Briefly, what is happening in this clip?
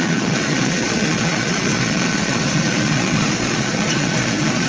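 Steady rush of water churning in a wet bench's quick dump rinse (QDR) tank during its rinse cycle.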